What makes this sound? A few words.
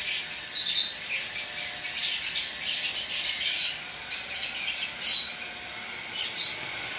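birds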